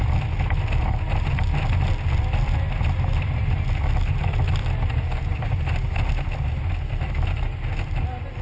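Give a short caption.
Touring motorcycle riding steadily along a road: a continuous low rumble of engine and wind buffeting the microphone.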